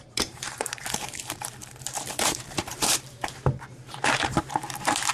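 Plastic shrink wrap being slit and torn off a hobby box of trading cards, crinkling and crackling in irregular bursts, with a faint steady hum beneath.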